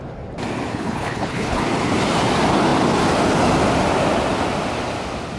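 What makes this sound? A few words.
plane; ocean waves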